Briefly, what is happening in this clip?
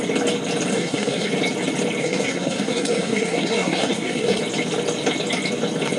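Kenmore 587.14132102 dishwasher filling: a steady rush of incoming water in the tub, with a faint steady hum under it.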